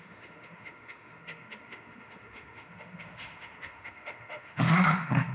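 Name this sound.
dog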